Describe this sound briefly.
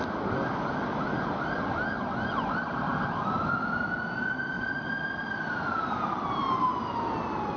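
Siren of a Bristol Ambulance Renault Master ambulance.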